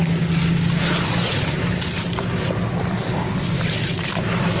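Hands squishing and stirring crumbled clay mud in a tub of water: wet sloshing and swishing with small gritty clicks, over a steady low hum.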